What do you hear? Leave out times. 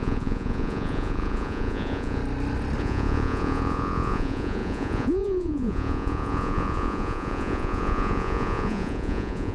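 BMW G310GS single-cylinder engine running under way, its pitch climbing slowly as the bike gathers speed.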